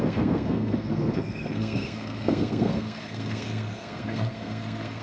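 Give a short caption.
A sailboat's inboard engine running steadily.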